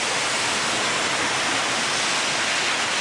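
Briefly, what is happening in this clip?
Rain falling steadily: a continuous, even hiss.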